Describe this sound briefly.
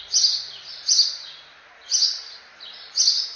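House sparrow chirping.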